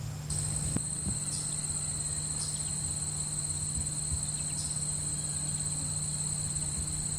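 An insect, such as a cricket, calling in a high, continuous trill that starts about half a second in, over a low steady hum, with one faint knock about a second in.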